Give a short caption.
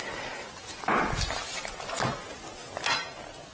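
Four faint taps and clicks as an L-shaped square ruler is shifted and set down on a corflute plastic sheet.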